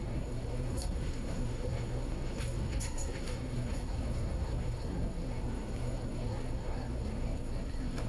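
Steady low hum throughout, with a few faint clicks and taps between about a half and three seconds in as a knife works through the leg joint of a raw chicken.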